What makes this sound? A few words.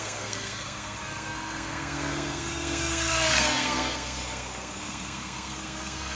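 RC helicopter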